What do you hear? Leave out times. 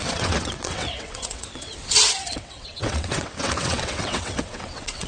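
Young barred chickens in a straw-floored pen peeping faintly.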